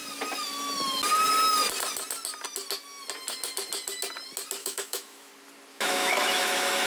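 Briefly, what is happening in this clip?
Pine workpieces being handled and knocked against a wooden workbench over a steady hum.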